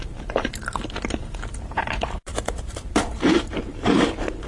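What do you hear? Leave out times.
Close-miked eating sounds: biting and chewing cream-filled chocolate roll cake and crisp biscuits, with many sharp crunches.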